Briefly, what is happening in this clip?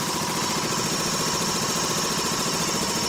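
Small gasoline engine of a motorized bumper boat running steadily and loudly close by.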